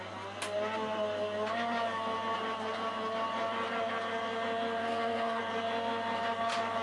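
Gemini electric die-cutting machine's motor running steadily with a whine as its rollers pull a stack of metal cutting plates and a die through. There is a sharp click about half a second in and another about six and a half seconds in.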